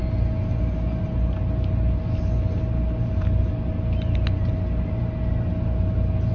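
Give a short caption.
Stray cats crunching dry kibble, faint short crunches over a low steady rumble.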